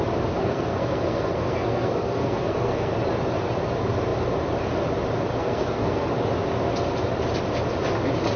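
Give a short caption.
Nankai 30000 series electric train standing stopped at a platform, its onboard equipment giving a steady hum with one constant tone.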